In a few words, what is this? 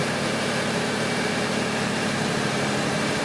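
diesel generator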